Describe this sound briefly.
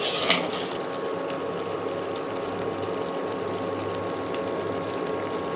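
Mustard-paste masala bubbling and sizzling in oil in a non-stick kadai, being fried down until the oil separates.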